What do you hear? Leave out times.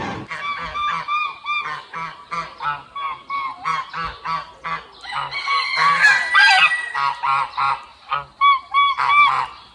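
A black swan calling over and over in short honking, bugle-like notes.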